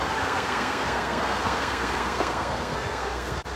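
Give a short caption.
Outdoor street traffic noise, a steady rumble and hiss with a low hum beneath.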